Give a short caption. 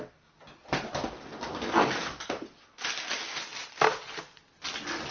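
Kitchen items handled and set down on a wooden cutting board.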